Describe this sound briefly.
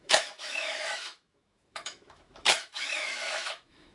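Cordless drill-driver with an 8mm socket spinning out the BMW N47 engine's rocker cover bolts. It runs in about eight short bursts with brief gaps and sharp clicks as the socket moves from bolt to bolt.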